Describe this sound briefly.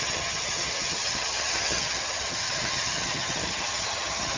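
GWR Castle class steam locomotive 5043 Earl of Mount Edgcumbe: a steady hiss of steam.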